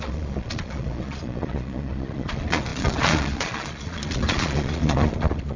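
Strong wind rumbling on the microphone, with a run of metallic clanks and scrapes from about halfway through as wreckers haul an overturned semi-truck back onto its wheels.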